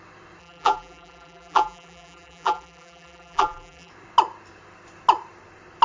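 Recorded fowl (gà) call used as a bird-trapping lure, played through a small amplifier and loudspeaker: eight short notes, each sliding downward, repeated about once a second.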